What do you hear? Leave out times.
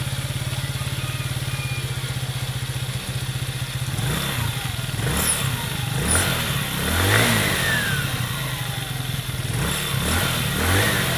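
GY6 125 cc single-cylinder four-stroke scooter engine running at idle.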